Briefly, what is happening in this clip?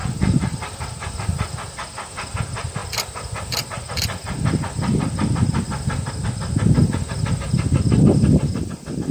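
A two-foot narrow-gauge steam locomotive working in the distance: a steady, fast beat of exhaust chuffs with steam hiss, over uneven swelling low rumbles.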